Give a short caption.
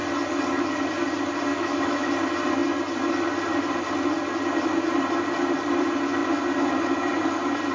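Small metal lathe running steadily while a grooving tool cuts a set-screw groove into a spinning steel shaft.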